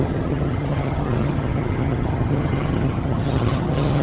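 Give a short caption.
City street traffic: a steady rumble of vehicle engines and tyres.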